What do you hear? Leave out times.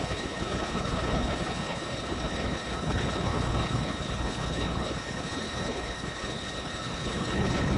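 Small electric motor and propeller of an ultra-micro Icon A5 RC plane, whining steadily in flight over a rush of wind noise, heard through the onboard camera's microphone.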